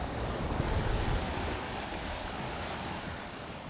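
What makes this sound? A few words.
ocean waves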